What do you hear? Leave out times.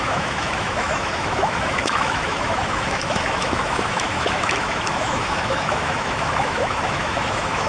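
Shallow river running over stones: a steady rush of water.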